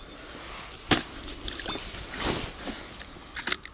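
Handling noises as a freshly caught silver bream and the fishing tackle are handled at the water's edge: a sharp click about a second in, a short soft rush of noise about halfway through, and a few light clicks near the end.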